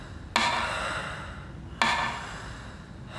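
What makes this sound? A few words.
metronome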